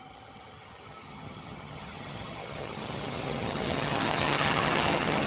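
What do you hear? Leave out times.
JR Freight EF210 electric locomotive and its long container freight train passing through a station without stopping.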